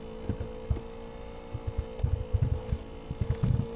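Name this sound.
keyboard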